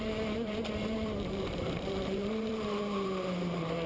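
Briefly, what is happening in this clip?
Shifter kart's 125cc two-stroke engine running hard on track, its note climbing and dropping again and again as it accelerates and slows through the corners.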